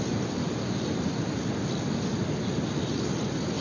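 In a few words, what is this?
ambient noise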